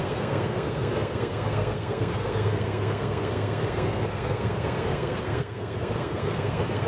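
Steady roar of the American Falls at Niagara and the churning river below, heard from a tour boat, with wind buffeting the microphone.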